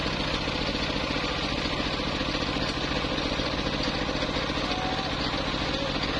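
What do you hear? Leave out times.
Engine-driven homemade circular sawmill running, its large blade ripping lengthwise through a log with a high hiss over the engine's steady drone.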